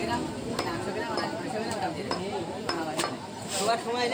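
Butcher's cleaver chopping beef on a wooden log chopping block: sharp, irregular knocks about once or twice a second.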